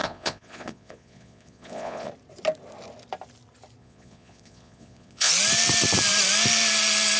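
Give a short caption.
Scattered clicks and taps of parts being handled.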